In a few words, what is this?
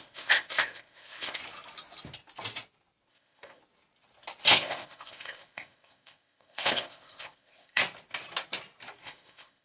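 TV dismantling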